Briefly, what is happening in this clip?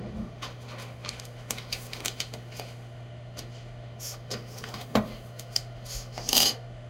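Scattered light clicks, taps and rattles of small parts being handled on a wooden tabletop: a clear plastic box of small disc magnets is opened and 3D-printed plastic tool tags are moved.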